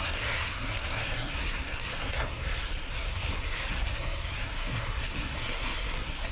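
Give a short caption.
Wind buffeting a camera microphone during a mountain-bike ride, a steady low rumble.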